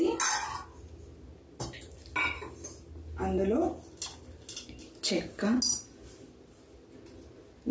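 Steel kitchen utensils clinking: several short, sharp knocks of a spoon and small steel bowl against each other and the pan.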